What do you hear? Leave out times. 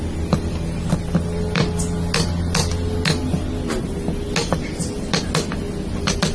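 Machete-like knife blade chopping and whittling a green branch slingshot fork against a wooden board: about ten sharp, irregular knocks of blade on wood.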